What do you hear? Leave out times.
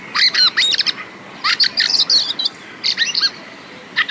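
Fieldfare singing.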